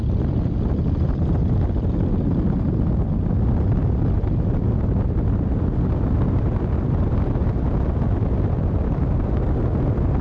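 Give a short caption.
Beechcraft Bonanza S35's six-cylinder piston engine and propeller running at high power during the takeoff roll, a steady, loud drone. It is heard from outside, under the wing, with a heavy low rumble of wind and rolling wheels over it.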